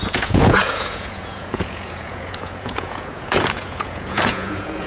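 Fight hits: a cluster of heavy thuds about half a second in as a body goes down onto the grass, then two sharp smacks of kicks near the end, about a second apart.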